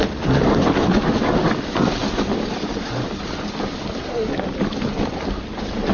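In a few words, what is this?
mountain bike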